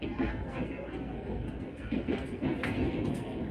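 Train running on the rails, heard from inside the carriage: a steady low rumble with irregular clicks as the wheels cross rail joints.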